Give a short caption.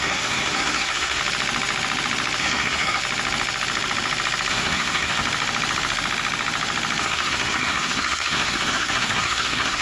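Lego 4x4 piston vacuum engine running with a fast, steady clatter that sounds kinda like a diesel.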